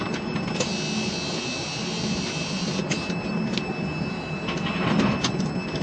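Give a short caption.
Ship-to-shore container crane's hoist and trolley drives running as a steady machinery hum and rumble heard in the operator's cab.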